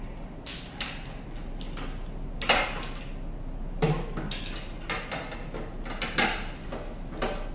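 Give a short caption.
Metal lawnmower handle bars and their fittings being handled during assembly: about a dozen separate knocks, clinks and short rattles at irregular intervals over a low steady hum.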